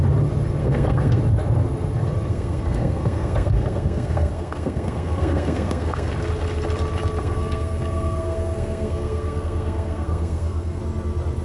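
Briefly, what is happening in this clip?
John Deere 350G excavator's diesel engine running under load as it digs rock and gravel.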